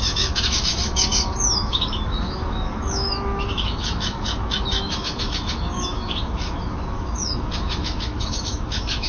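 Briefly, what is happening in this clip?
Wild birds chirping and calling throughout, in many short notes, quick runs of notes and fast falling whistles, over a steady low rumble.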